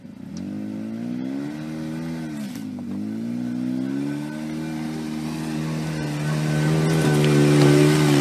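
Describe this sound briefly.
Polaris RZR 800 side-by-side's twin-cylinder engine revving up and falling back again and again as it works up a rocky trail.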